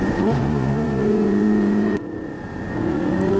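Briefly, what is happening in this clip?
Lamborghini Gallardo LP560-4's V10, breathing through an aftermarket Armytrix exhaust and heard from inside the cabin, accelerating hard again and again. Its pitch climbs, drops back at each gear change or lift-off, and climbs again.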